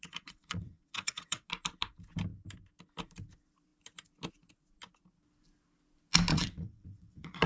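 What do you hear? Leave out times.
Hand tools clicking and scraping on a chainsaw's carburetor and metal housing as the carburetor is unscrewed and worked loose.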